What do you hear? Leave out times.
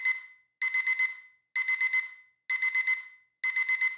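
Smartphone alarm going off.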